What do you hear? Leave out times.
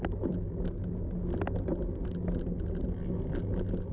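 Cyclocross bike riding over rough off-road ground: a loud, steady rumble of wind and rolling noise with many sharp clicks and knocks from the bike rattling.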